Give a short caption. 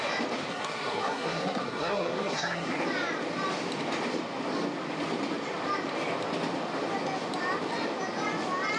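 JR West 223 series electric train running along the line, heard from the cab: a steady rolling rumble of wheels on rail.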